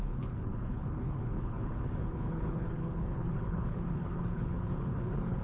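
Chevrolet Cruze 1.4 turbo engine pulling at full throttle towards top speed, heard from inside the cabin as a steady low drone under road and wind noise. The exhaust, cut down to a single intermediate muffler, gives no resonance in the cabin.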